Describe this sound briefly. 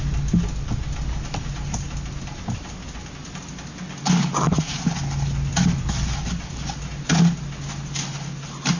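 Scattered taps, clicks and knocks of kitchen utensils against dishes as eggplant slices are breaded, over a low steady hum.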